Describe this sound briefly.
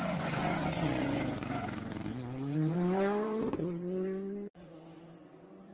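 Rally car going past at speed, its engine note climbing sharply as it accelerates away.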